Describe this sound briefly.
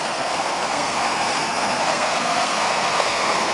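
Small waterfall cascading down a rocky gully.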